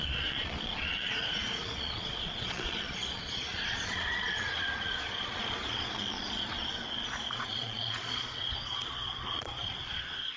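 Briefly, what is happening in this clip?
Dawn chorus of insects and frogs.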